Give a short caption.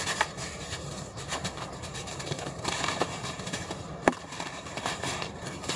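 Hands crushing and crumbling compacted lumps of dry red dirt into a plastic tub: a continuous gritty crunching and trickling of falling crumbs, with sharp cracks about half a dozen times as chunks snap apart.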